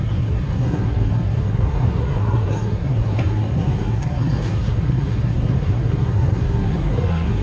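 Motorbike traffic crawling in a jam: a steady low rumble of the rider's own motorbike and the many motorbikes packed around it.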